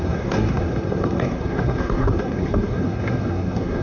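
Apple slices cooking in butter and brown sugar in a frying pan, a low steady sizzle with a few scattered small pops and ticks.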